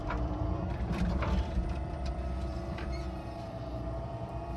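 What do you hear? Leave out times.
Excavator's diesel engine running steadily.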